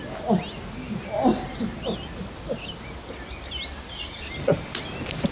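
Woodland birds calling: low, repeated rising-and-falling cooing calls with high chirps over them. About four and a half seconds in come a few sharp cracks, like twigs snapping underfoot as someone walks over the forest floor.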